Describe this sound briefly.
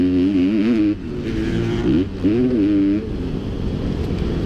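Motocross bike engine heard from the rider's helmet, revving up and falling back again and again as the throttle is worked through the gears.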